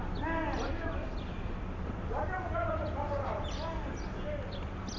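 Background voices of people talking and calling out with no clear words, over short high bird chirps and a steady low rumble.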